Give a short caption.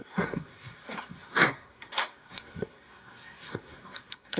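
Footsteps and the rustle of a winter coat and backpack, with a few sharp clicks from a hotel room door's handle and latch as the door is opened.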